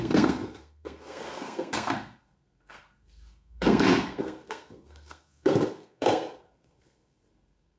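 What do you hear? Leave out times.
Flour being scooped and poured from a plastic storage box into a plastic bowl on a kitchen scale: a series of short knocks, thunks and scraping rustles, about seven in all, with short pauses between them.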